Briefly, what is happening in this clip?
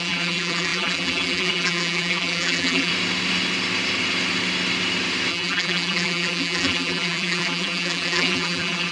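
Down-the-hole drill rig drilling into rock: a loud, steady hiss with a constant low hum underneath.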